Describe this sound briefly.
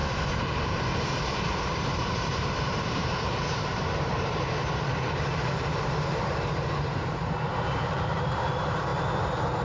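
Airbus A321's twin CFM56-5B jet engines running steadily at low thrust as it taxis.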